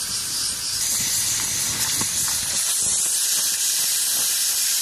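Open wood fire in a hearth hissing steadily, with a few faint crackles; the hiss swells briefly about three seconds in.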